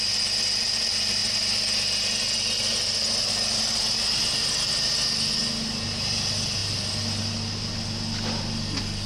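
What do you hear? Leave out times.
2004 Jeep Liberty engine idling with a steady high-pitched squeal from its squeaky drive belt.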